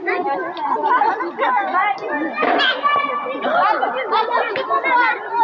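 Overlapping children's voices chattering and calling out as they play, several at once with no pause.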